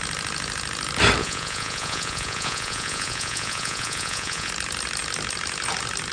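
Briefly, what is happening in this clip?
Small model Stirling engine running, its piston and flywheel linkage making a fast, even mechanical clatter.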